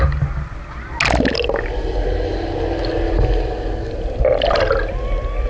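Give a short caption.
Water sloshing and gurgling around an action camera dipped under the sea beside a boat's hull, heard muffled, with a steady low hum underneath.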